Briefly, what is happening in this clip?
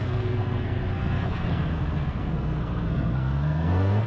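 Honda CB650R's inline-four engine accelerating and easing off over and over.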